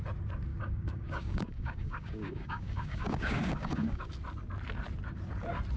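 A dog panting quickly and close to the microphone, with scattered knocks and rustles as it moves, and a loud burst of noise right at the end.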